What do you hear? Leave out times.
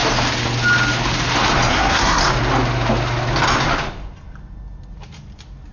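Sectional garage door running on its electric opener: a steady motor hum with the door's rollers and hardware rattling and clanking along the tracks.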